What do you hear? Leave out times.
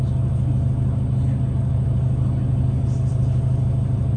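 Steady low drone of a 2009 New Flyer DE60LFR diesel-electric hybrid articulated bus idling at a stop, heard from inside the passenger cabin.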